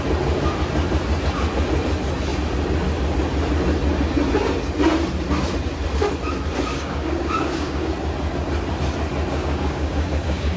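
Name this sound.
freight train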